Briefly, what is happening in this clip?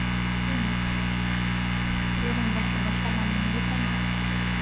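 A steady, unchanging low hum with a thin high whine above it, holding at one level throughout. Faint snatches of voices come through now and then.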